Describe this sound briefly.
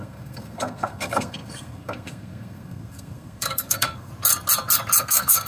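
A hand ratchet clicking in quick, even runs, with scattered sharp metal clinks of tools between, as the upper ball joint nut on a Toyota Tacoma's front suspension is backed off.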